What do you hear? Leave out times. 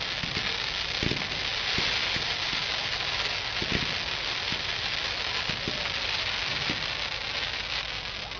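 Ground fireworks fountains and crackle effects burning.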